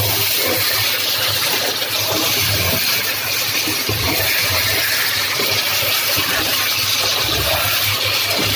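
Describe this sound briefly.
Chicken pieces and spices sizzling steadily in a nonstick wok as the chicken's released juices cook down, with the soft scrape and tap of a wooden spatula stirring now and then.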